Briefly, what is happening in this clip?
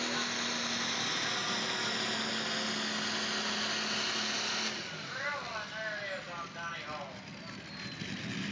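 International 966's six-cylinder IH diesel pulling the sled at full throttle, its revs slowly sagging under the load.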